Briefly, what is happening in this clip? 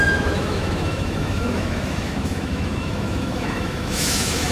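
Metro train rumbling in the station.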